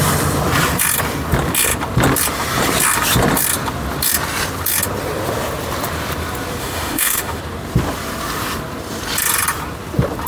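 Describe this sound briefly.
A 10 mm ratcheting spanner clicking in short, irregular runs as it is worked back and forth on a thread tap. The tap is cutting a new sump-plug thread into the sump's steel insert.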